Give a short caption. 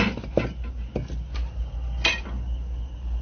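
Loose bricks and stones clinking and knocking against one another as they are shifted by hand, a handful of sharp knocks over a steady low hum.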